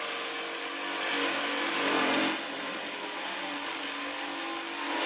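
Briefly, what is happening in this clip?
Corded reciprocating saw with a much-used demolition blade sawing through the sheet-steel wall of a drum.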